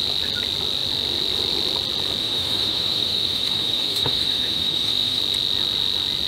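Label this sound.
insect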